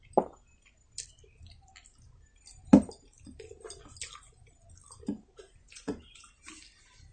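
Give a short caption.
Close-up eating sounds: chewing and wet smacking of the mouth, and fingers squishing and mixing rice against a steel plate, with scattered small clicks, a few of them sharper.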